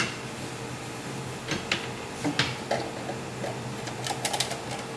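Scattered small clicks and light knocks as a rice cooker's power cord and plug are handled and pushed into a wall socket, with a faint steady hum underneath.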